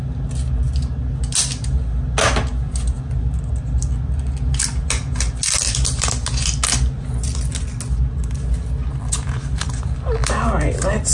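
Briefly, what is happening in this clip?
Taped plastic packaging of a PanPastel set being handled and unwrapped: irregular clusters of sharp clicks and crackles, with a steady low hum underneath.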